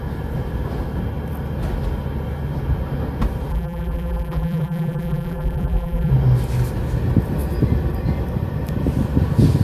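Sonny's car wash tunnel heard from inside a car's cabin: a steady low rumble as the conveyor pulls the car through. In the second half it grows louder, and near the end water spray starts hitting the car with irregular low thumps.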